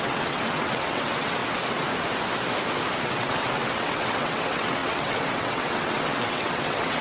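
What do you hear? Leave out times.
Rain falling steadily onto waterlogged grass and muddy standing water: a dense, even hiss that never lets up.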